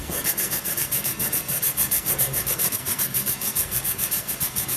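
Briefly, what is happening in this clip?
Red watercolour pencil shading on paper.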